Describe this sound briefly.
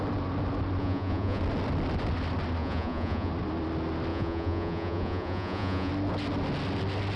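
Motorcycle engine running while riding, its pitch slowly drifting up and down with speed, under loud wind noise on the microphone.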